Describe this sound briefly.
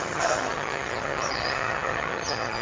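Outdoor ambience.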